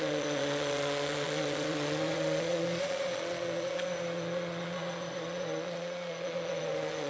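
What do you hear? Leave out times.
Electrolux Intensity upright vacuum cleaner running on carpet, its motor pitch shifting a little as it is worked.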